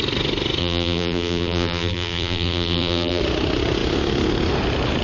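Turbocharged Predator 420cc single-cylinder engine running under load as the drift trike is ridden, a loud, continuous engine note whose pitch wavers slightly up and down with the throttle.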